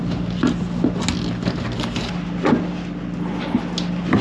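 Hands working an oil filter off with a filter wrench and paper towel: a few scattered light clicks and knocks over a faint steady low hum.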